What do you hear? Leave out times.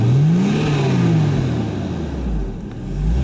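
1991 Jaguar XJS's 5.3-litre V12 engine idling steadily.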